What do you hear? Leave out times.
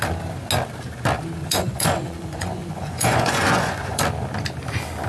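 Metal Beyblade spinning tops clashing in a plastic stadium.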